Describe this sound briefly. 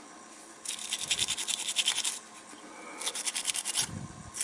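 Small brush scrubbing a butane lighter's piezo igniter unit in repeated bursts of quick scratchy strokes, with a few clicks as the part is handled.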